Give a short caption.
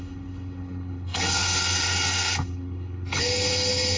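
Electric motor of a Volvo Penta SX-A power trim/tilt pump whining as it is switched on and off.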